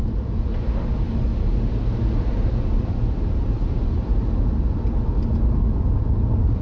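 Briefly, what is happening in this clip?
Car cabin noise while driving on a wet road: a steady low engine and road rumble with tyre noise, heard from inside the car.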